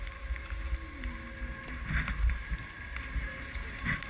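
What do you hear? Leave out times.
Muffled rumble of skis sliding on packed snow and air on a skier-worn GoPro's microphone, with uneven knocks.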